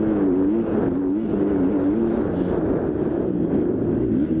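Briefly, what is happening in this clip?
Motocross bike engine under race throttle, heard close up from on the bike, its revs rising and falling over and over with throttle and gear changes.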